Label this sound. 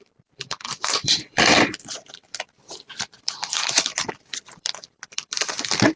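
foil wrapper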